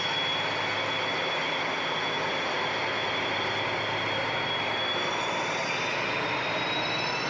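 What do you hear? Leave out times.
Diesel-hauled freight train of boxcars running past at close range, with a steady heavy rumble.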